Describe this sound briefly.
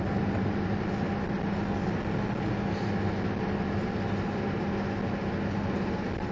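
Engine and road noise of a moving vehicle heard from inside its cabin: a steady drone with a low engine hum underneath.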